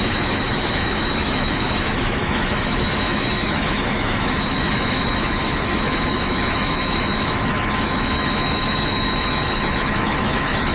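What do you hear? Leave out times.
Steady, unchanging hum and hiss with a thin high-pitched whine running through it.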